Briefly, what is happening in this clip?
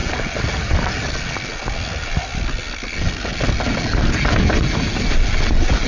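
Mountain bike ridden over rocky trail: a few sharp clicks.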